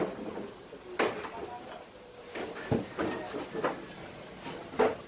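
Wooden boards being knocked and pulled apart as a makeshift wooden structure is dismantled: a few irregular sharp knocks, the two loudest close together near the end.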